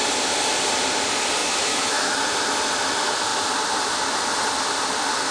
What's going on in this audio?
jet engine start, CRJ 900
You will also be able to hear the APU in the background before the engine starts because that's how airplanes work. Some airplanes just have quieter APUs.
Recorded with ICD UX560, possibly while using a deadcat.